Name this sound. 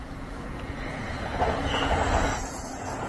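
train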